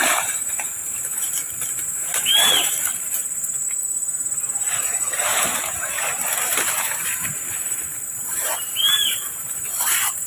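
Leaves and fern stems rustling and snapping as fern fronds are picked by hand in dense undergrowth. Two short, high calls rise and fall, about two and a half seconds in and again near the end.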